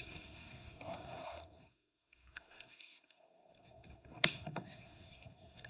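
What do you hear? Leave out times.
Plastic LEGO Technic parts clicking and rattling as a motor and cables are fitted onto a model, with several sharp snaps.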